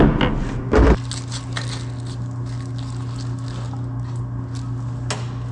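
Hands fitting a new LED work light into a skid steer's cab light mount: rustling and clicking of plastic and rubber, a sharp knock about half a second in, then faint scattered clicks over a steady low hum.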